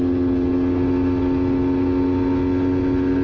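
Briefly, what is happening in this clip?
Pit bike's single-cylinder four-stroke Piranha YX140 engine held at full throttle in a top-speed run, its note climbing slowly as the bike gains speed, over wind rush on the microphone.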